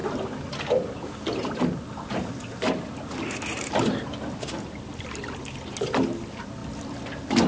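Open-sea water slapping and washing against the side of a slow-moving boat, in uneven surges every second or so, with wind on the microphone.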